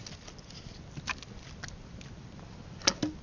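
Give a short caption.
Small wood campfire crackling.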